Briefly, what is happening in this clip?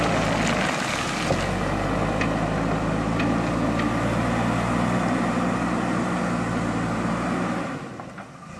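JCB backhoe loader's diesel engine working under load as the front bucket pushes and levels rubble.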